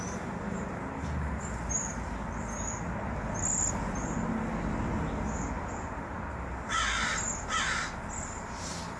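Cedar waxwings giving short, thin, high-pitched calls scattered throughout. Two loud harsh calls come about six and a half and seven and a half seconds in, over a low background rumble.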